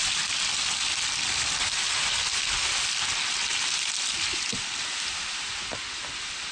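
Water poured onto a hot campfire, steam hissing from the coals and rocks and slowly dying down, with a couple of sharp pops about five and six seconds in.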